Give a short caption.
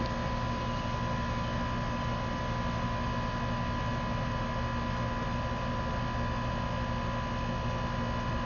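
Central air conditioner's outdoor condensing unit running in cooling mode: a steady hum from the compressor and condenser fan, with a steady high tone over it.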